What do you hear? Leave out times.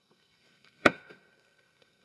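A half-sawn log struck hard against a tree trunk to split it along its natural crack.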